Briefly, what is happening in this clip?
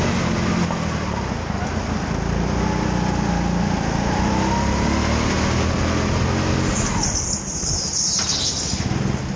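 Go-kart engine heard on board at racing pace, its note climbing again and again as it revs up along the straights and dropping back for the corners.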